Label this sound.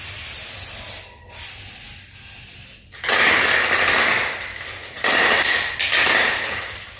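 spray can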